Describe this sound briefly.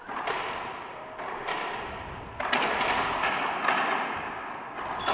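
Racquetball rally: a string of sharp smacks of the rubber ball off racquet strings and the court walls at irregular intervals, each ringing on in the enclosed court's echo.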